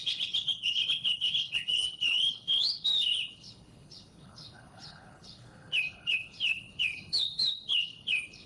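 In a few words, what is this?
bird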